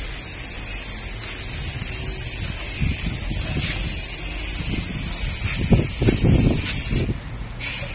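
Pressure washer jetting water against the steel tanker and its chassis: a steady high hiss that cuts out for about half a second near the end, then starts again.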